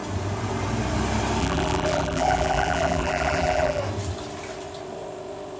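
A rooster crowing once, a single long call of about two seconds that sags in pitch at its end, over a steady low hum that fades out shortly after.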